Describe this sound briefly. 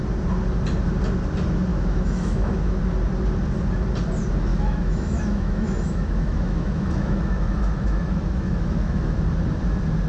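Inside the cab of an NS SGMm Sprinter electric train on the move: a steady loud rumble of the running gear on the track. A few brief high-pitched squeals or hisses cut in.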